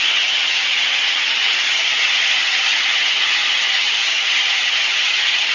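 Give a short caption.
Multicrop thresher shelling maize, a loud, steady hissing rush of machinery and streaming grain with no bass.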